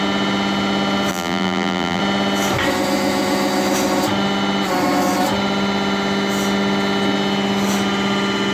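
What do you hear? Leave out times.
Carpathian SMSA 110 semi-automatic sawmill running with a steady mechanical hum and whine.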